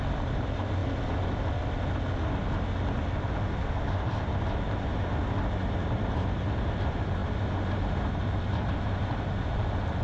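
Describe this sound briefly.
Small motorcycle's engine running steadily at cruising speed, with heavy wind and road noise.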